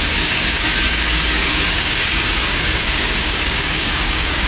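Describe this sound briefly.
Kato model trains running on their track.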